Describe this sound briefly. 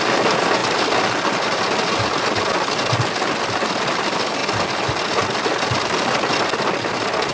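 Steady hiss of rain falling.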